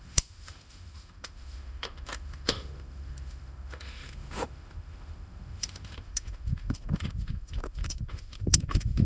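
Torque wrench ratcheting and clicking on the front wheel's lug nuts as they are torqued to 115 foot-pounds: a few scattered clicks at first, then a dense run of rapid metallic clicks over the last few seconds.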